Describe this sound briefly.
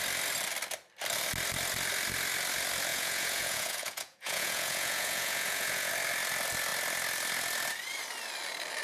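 Impact wrench hammering on a nut in several bursts.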